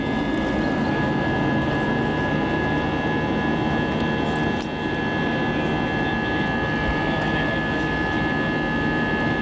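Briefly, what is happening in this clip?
Airbus A320 cabin noise in the climb after takeoff: a steady rush of engine and airflow noise, carrying several steady hum tones.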